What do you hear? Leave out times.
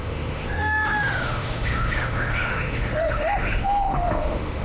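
Birds calling in a quiet rural outdoor ambience.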